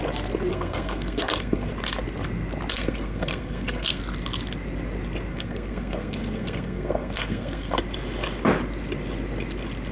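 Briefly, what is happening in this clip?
Close-miked eating: chewing and wet mouth clicks and smacks as paratha soaked in chicken curry and tandoori chicken are bitten and chewed. Sharp clicks come irregularly throughout.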